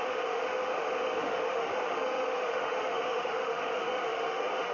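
Countertop blender running steadily, puréeing a thick chili sauce of ají amarillo with huacatay: an even whir with a steady hum.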